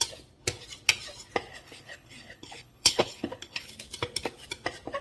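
A metal utensil stirring flour, sugar and salt together in a large mixing bowl. It clinks and scrapes against the sides of the bowl in irregular strokes, about two to three a second, coming faster in the second half.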